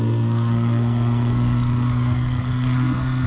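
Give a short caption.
Renault Super 5 GTS exhaust with the intermediate silencer removed and replaced by a straight tube, heard at the tail of the car while driving. The engine note climbs slowly and drops back several times, over road and wind noise.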